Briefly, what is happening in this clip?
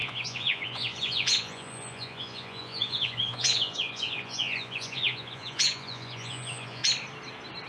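Songbirds chirping.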